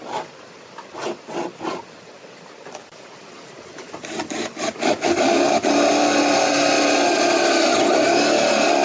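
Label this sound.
cordless drill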